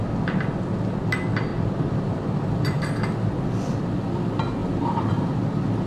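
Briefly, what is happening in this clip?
Light kitchenware clinks and taps, about six spread through, as spice is added to a pan of melted butter and stirred with a wooden spoon, over a steady low hiss.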